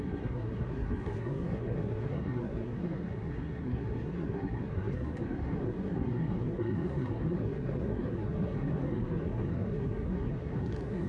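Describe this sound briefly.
A car driving at a steady speed: a continuous low rumble of engine and tyre noise.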